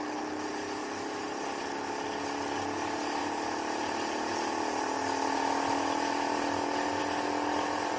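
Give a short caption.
Keeway Superlight motorcycle engine running under way, its note slowly rising in pitch as it pulls.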